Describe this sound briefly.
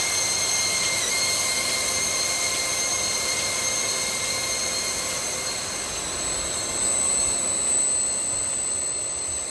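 Heesemann UKP profile sanding and brushing machine running on a test run: a steady rush of motor noise with several high, steady whines on top.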